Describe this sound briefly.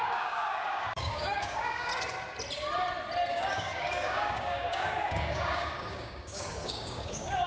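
Sound of an indoor basketball game: players and benches calling out, with the ball bouncing on the court now and then, echoing in a large sports hall.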